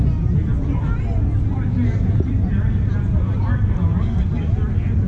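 Indistinct chatter of several people's voices, none clear enough to make out, over a steady low rumble.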